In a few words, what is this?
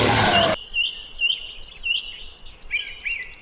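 engine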